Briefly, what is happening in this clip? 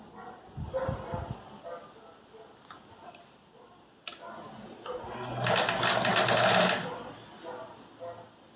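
Domestic sewing machine sewing a straight seam in three runs.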